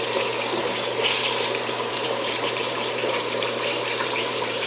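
Chicken pieces frying in a little oil in an enameled cast-iron pot, a steady sizzle over low heat.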